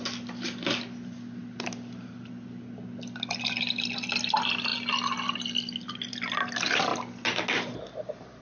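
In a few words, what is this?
water pouring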